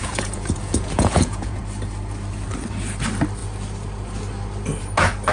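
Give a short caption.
Handling noise from a fabric tool bag and its metal strap ring: a few scattered sharp clicks and knocks.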